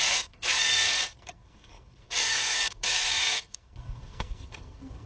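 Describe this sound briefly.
Cordless electric ratchet spinning bolts out of the BMW M54 engine's oil filter housing in short runs, mostly in pairs.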